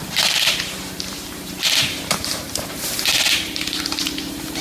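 Airsoft guns firing four short full-auto bursts, each a rapid string of clicks, about a second and a half apart.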